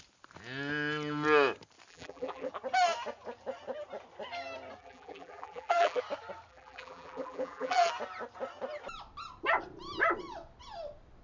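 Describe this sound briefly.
Calves mooing.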